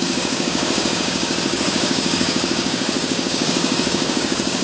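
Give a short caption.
Sawmill bandsaw running steadily while its blade rips lengthwise through a short log, a constant machine drone with a hissing cutting noise over it.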